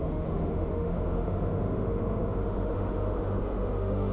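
Motorcycle engine running steadily under throttle on a long uphill climb, mixed with wind rush on the camera microphone.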